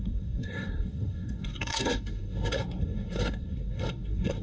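A person chewing a big mouthful of burrito-bowl food, with a louder crunch about two seconds in, then steady chews roughly every 0.7 seconds.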